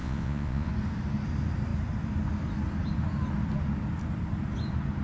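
Steady low engine drone of distant motor traffic, with a couple of faint high chirps about three and five seconds in.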